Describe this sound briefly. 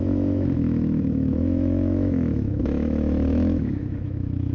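Yamaha Raptor 700R sport ATV's single-cylinder four-stroke engine running hard while riding.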